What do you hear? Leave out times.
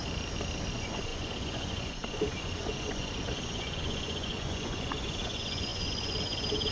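Night insects chirping.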